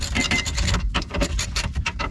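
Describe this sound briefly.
Hand ratchet clicking in quick, repeated strokes, with metallic clinks of the tool, as the nuts on the truck's rear-axle leaf-spring U-bolts are run down and tightened.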